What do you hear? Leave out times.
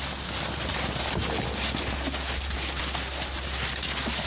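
Alaskan Klee Kai trotting and scrabbling about on crusty snow: an irregular crunching patter of paws, over a steady low hum.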